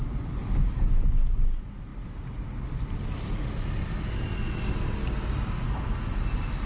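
Inside-cabin drive noise of a 2023 Hyundai Exter's 1.2-litre Kappa petrol engine and its tyres on the road, a steady low rumble. It swells louder for about a second around a second in, then settles back.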